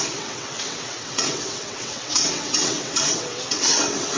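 A metal spatula scrapes and clacks against a kadhai while stirring an onion-and-spice masala frying in oil, with a steady sizzle underneath. The sharp clacks come irregularly, about every half second in the second half.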